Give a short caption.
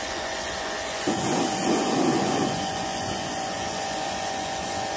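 Pressure washer running: a steady motor whine over the hiss of the water jet.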